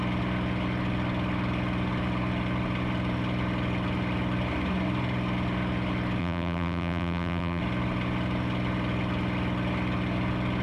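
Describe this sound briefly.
Supermarine Spitfire's Rolls-Royce Merlin V12 passing by, its pitch falling.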